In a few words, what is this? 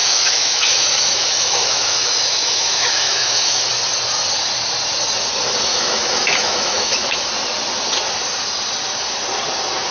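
semi truck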